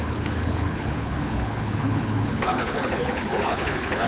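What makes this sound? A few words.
tractor engine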